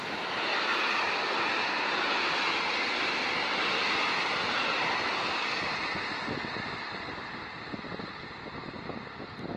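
Intermodal freight train's container wagons rolling past at speed: a loud, steady rush of wheels on rail. It fades after the last wagon goes by about five and a half seconds in, leaving scattered knocks as the train draws away.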